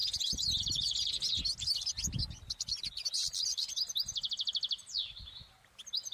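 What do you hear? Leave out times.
European goldfinch singing.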